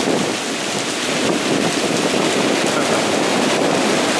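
Heavy rain falling steadily, mixed with the rush of surf washing in, with faint scattered drop ticks.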